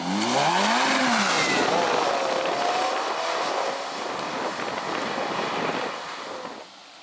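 Ferrari F8 Tributo's twin-turbo V8 revving hard as the car accelerates away, loudest about a second in. It then runs on through the gears, fading as the car drives off, and is gone about six and a half seconds in.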